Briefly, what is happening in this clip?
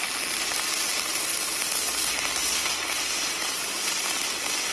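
Stick (MMA electrode) welding arc from a Weldinger MEW 180 miniSYN inverter welder running a bead on steel.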